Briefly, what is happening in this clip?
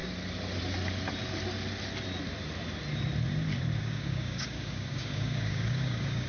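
A vehicle engine idling steadily.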